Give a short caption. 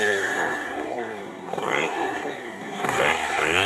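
Two-stroke chainsaw bucking the trunk of a felled bendo tree, revved repeatedly. It is held at high revs through the cuts and drops back toward idle between them.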